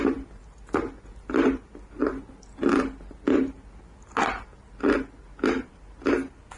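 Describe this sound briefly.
Close-miked chewing of chalk.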